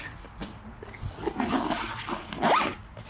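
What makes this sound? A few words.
zipper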